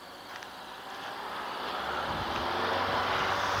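A road vehicle approaching, its engine and tyre noise growing steadily louder.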